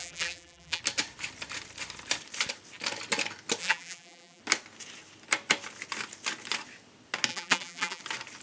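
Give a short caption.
A Phillips screwdriver is backing out the screws that hold a CPU heatsink-and-fan cooler to a motherboard, making rapid runs of small clicks and rattles with a few short pauses. The cooler's metal and plastic knock as it is worked loose and handled.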